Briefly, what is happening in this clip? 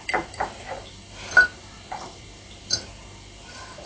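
Frozen orange pieces being picked from a small ceramic bowl and dropped into a tall glass, clinking and knocking against it like ice.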